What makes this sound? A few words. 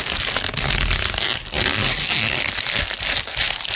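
rustling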